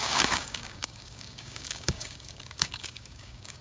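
Dry leaf litter rustling briefly as a hand picks small mushrooms off a rotting log, followed by a few faint, scattered clicks and crackles.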